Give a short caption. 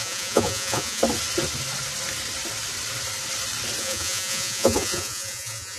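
Chopped onion, tomato and capsicum masala sizzling in a nonstick kadhai as a spatula stirs it, with a few short scrapes of the spatula against the pan.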